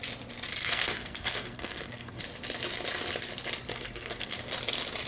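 Clear plastic bag crinkling irregularly as gloved hands open it and draw out a thin lens shim.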